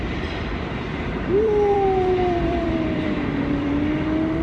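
Subway train noise on the platform: a steady rumble, joined about one and a half seconds in by an electric motor whine that dips slightly in pitch and then rises again.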